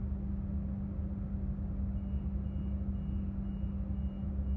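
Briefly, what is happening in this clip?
Lisbon Metro train standing at an underground platform, giving a steady low hum and rumble.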